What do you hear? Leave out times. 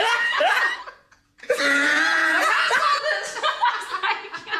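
Two women laughing hard in rapid, repeated bursts.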